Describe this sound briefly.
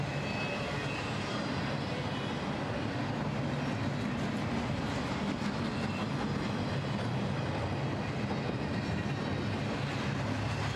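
Freight train of double-stack container well cars rolling past: a steady, loud noise of steel wheels on rail, with many repeated clicks from the wheels over the track.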